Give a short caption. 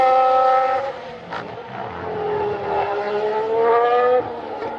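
2019 Ferrari Formula 1 car's 1.6-litre turbocharged V6 under hard acceleration.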